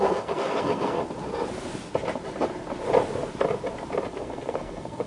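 Stiff paper of a papercraft beckoning cat rustling and crackling in quick, irregular small clicks as it is handled and its paper arm is moved.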